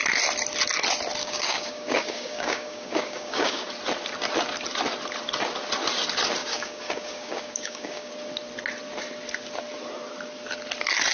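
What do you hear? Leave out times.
Close-miked eating of tortilla chips.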